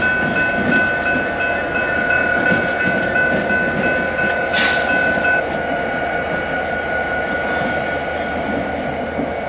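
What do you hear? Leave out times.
Diesel yard locomotives, a Canadian Pacific and a Kansas City Southern unit coupled together, running slowly through the yard with a steady engine hum and high whine.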